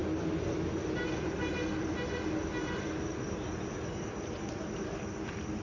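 Steady hum of road traffic, with a vehicle horn sounding faintly about half a second in for a couple of seconds.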